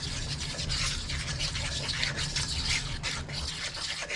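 A utensil stirring and scraping wet flour dough around a stainless steel mixing bowl in quick, continuous strokes, with a low steady hum underneath.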